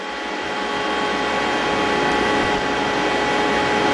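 Steady mechanical hum with a few held tones over a hiss, growing slightly louder.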